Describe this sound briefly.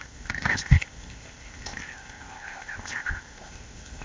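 Water and bubbles heard underwater.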